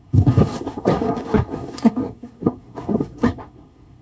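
Someone rummaging through items off-camera: irregular rustling and light knocks of things being picked up and moved, with a sharper knock about one and a half seconds in and another at about three and a half seconds.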